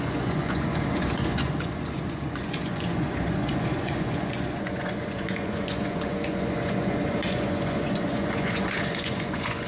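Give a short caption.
Tilapia fillets sizzling and crackling in hot oil in a stainless frying pan.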